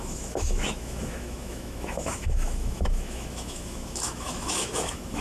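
Handling noises close to a phone lying on a carpeted floor: three dull low thumps in the first half, with light clicks, scrapes and rustles in between.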